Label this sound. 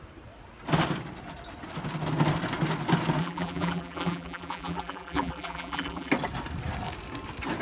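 mast lift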